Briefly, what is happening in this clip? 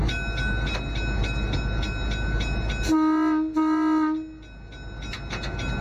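GE 44-ton diesel locomotive running, heard inside its cab, with the engine rumbling steadily.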